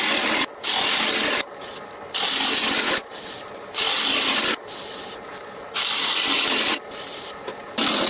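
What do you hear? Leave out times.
Bowl gouge cutting green fruitwood on a spinning lathe.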